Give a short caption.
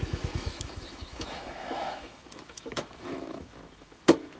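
Motorcycle engine running steadily on a rough rocky track.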